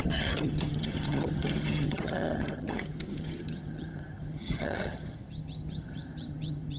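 A few sharp clicks and knocks from a spinning rod and reel being handled close by, with birds chirping; about five seconds in, a quick run of short descending chirps.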